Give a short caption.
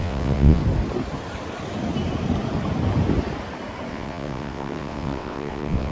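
City street ambience.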